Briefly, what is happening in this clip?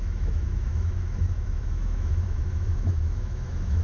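Low, steady rumble of an off-road vehicle's engine and tyres moving slowly over a rocky mountain trail.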